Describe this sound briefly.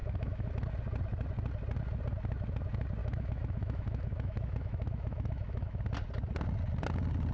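2019 Harley-Davidson Breakout's Milwaukee-Eight V-twin, fitted with an S&S 475 cam and a Vance & Hines exhaust with quiet baffles, running on the road.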